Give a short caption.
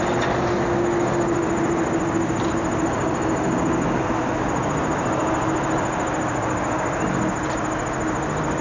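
Steady high-pitched chirring of insects, with the low drone of distant EMD diesel locomotives, a GP38-2 and a GP35, running as they approach.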